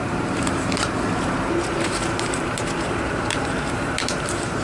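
A few short, sharp plastic clicks as a lipstick tube is handled in gloved hands and its clear cap is taken off. They come over a steady background noise.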